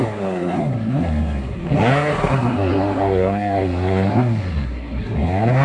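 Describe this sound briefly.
Citroën C4 WRC rally car's turbocharged four-cylinder engine being warmed up, revved in repeated blips that rise and fall in pitch.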